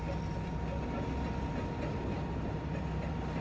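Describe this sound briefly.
Heavy diesel mining machinery running.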